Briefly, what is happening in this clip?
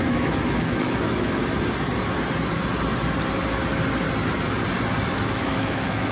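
Steady hum and whir of a powered-up CNC horizontal machining center and its auxiliary units, such as cabinet cooling fans and the coolant system, running at idle.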